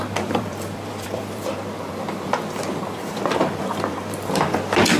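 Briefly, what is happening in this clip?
White Shiba Inu gnawing and chewing a large knotted rawhide chew: irregular crunches, teeth clicks and knocks, coming in uneven clusters, some of them sharp and loud.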